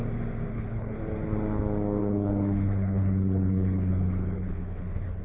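Single-engine crop-dusting airplane flying low past with its propeller drone. It grows louder to a peak about three and a half seconds in, and the pitch falls as it goes by.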